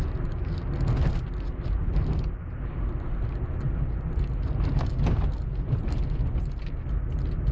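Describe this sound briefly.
Car driving on city streets, heard from inside the cabin: a steady low rumble of engine and tyres, with frequent small knocks and rattles as the car runs over tram tracks and cobblestones.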